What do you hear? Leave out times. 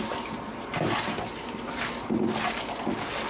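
A bare hand kneading and squeezing raw minced beef mixed with chopped onion, coriander and spices in a stainless steel pot.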